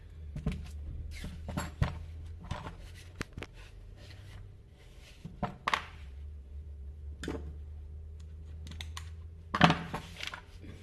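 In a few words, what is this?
tool handling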